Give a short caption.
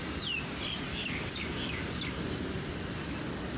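Steady low outdoor din of distant engines and wind.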